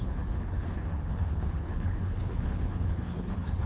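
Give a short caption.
Diesel train engine running with a steady low rumble.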